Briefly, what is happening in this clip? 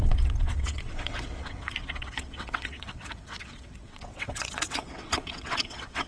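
Close-miked eating sounds: wooden chopsticks clicking and scraping against a plastic takeout container while picking up pieces of braised chicken, and chewing. The sounds come as many short, irregular clicks and smacks.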